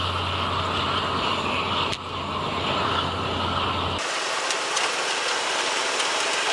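Tractor-drawn flame weeder running, a steady machine noise with a strong low engine hum. About four seconds in it cuts to a thinner, hissier machine noise with scattered clicks from a tractor-mounted pumpkin harvester working a field.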